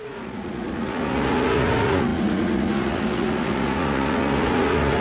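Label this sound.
car engine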